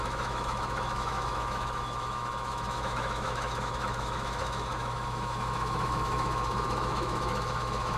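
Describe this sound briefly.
Metal lathe running, turning a large 4140 steel part while a half-inch end mill in the tailstock drill chuck plunges into its face: a steady hum and whine over a rough cutting noise.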